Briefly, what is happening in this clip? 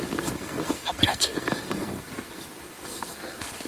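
Whispered speech: men talking in hushed voices.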